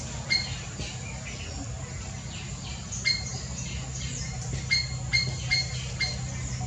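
White-browed fantail giving short, sharp call notes, about eight of them spaced irregularly, with a quicker run of four about four and a half to six seconds in.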